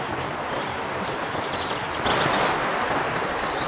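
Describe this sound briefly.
Cord and tarp fabric rustling as a paracord lashing is pulled tight around wooden tent poles.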